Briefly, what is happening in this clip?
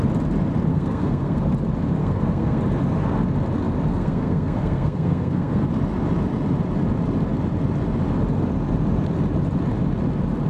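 Steady road and engine noise of a car driving along a paved road, heard from inside the cabin.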